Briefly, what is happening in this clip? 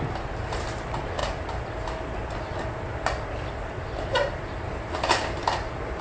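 Scattered sharp clicks and ticks, about eight at irregular intervals, over a steady low outdoor rumble.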